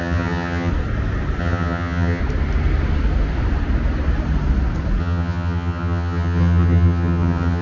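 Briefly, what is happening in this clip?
City street traffic: a steady rumble of cars on the road alongside.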